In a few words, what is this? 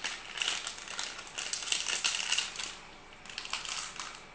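plastic wrapper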